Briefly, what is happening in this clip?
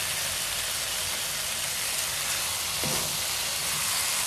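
Beef serundeng frying in a pan: a steady sizzle as the last of the liquid cooks off and the oil comes out, with a wooden spatula stirring and now and then scraping against the pan.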